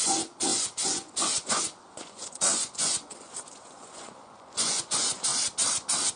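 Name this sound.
paint sprayer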